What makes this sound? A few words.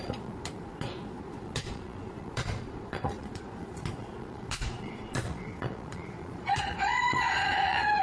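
cleaver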